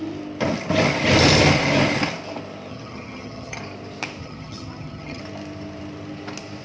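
JUKI industrial sewing machine running a short burst of stitching about half a second in, lasting about a second and a half. A few light clicks follow as the fabric is handled at the machine, over a steady faint hum from the machine's motor.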